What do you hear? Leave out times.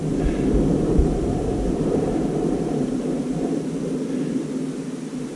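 Wind blowing on the camera microphone.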